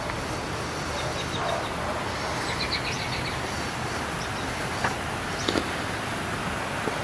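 Outdoor ambience: a steady background hiss with a few faint, high bird chirps, and a couple of sharp clicks about two-thirds of the way through.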